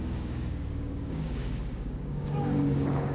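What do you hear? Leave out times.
Personal watercraft (jet ski) engine running under the rider, with water rushing past and wind on the microphone.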